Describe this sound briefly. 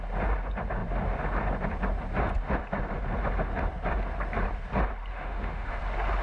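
Water rushing and spraying along a stand-up paddleboard riding a wave, with wind buffeting the microphone as a deep rumble.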